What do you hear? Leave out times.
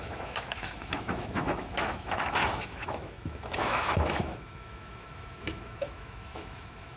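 DTF transfer film being tilted and worked under a pile of hot-melt adhesive powder.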